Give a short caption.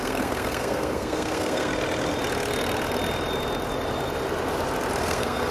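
Engine of a vintage Menck M40 cable excavator running steadily under work as it digs with its backhoe bucket.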